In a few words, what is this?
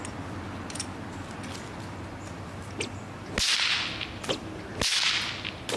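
whip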